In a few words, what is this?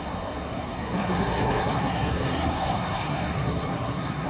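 lighter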